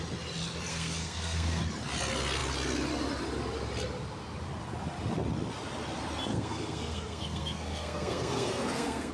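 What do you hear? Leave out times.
Farm tractors, John Deeres and a New Holland, driving past one after another, their diesel engines getting louder and fading as each one passes.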